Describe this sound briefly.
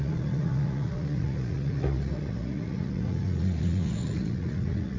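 Steady low hum and rumble of a 2008 Schindler traction elevator heard from inside its cab as the car travels.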